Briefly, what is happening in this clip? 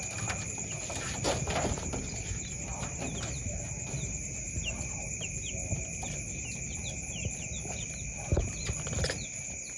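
Baby monkey clambering and jumping in a wire-mesh and wood cage.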